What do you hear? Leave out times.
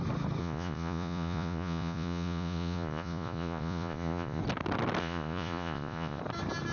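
Motorcycle riding along a highway: steady engine hum mixed with wind and road noise.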